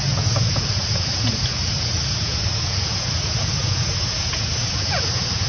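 Steady high-pitched chorus of insects, crickets or cicadas, over a low steady hum, with a faint falling squeak about four and a half seconds in.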